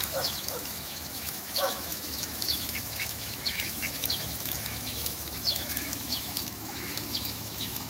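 Muscovy ducks foraging and giving a few short calls, the loudest about one and a half seconds in, while many short high chirps are heard throughout.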